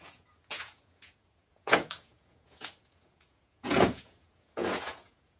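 Slow footsteps on a gritty, debris-strewn floor, about one step a second, each a short scuff.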